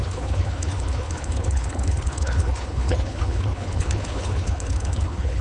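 Wind buffeting the microphone, a low, uneven rumble, with two spells of faint, fast clicking.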